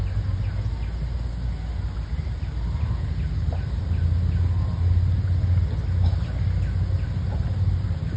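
Outdoor ambience: a steady low hum with a faint, regular ticking like an insect and a few short bird chirps.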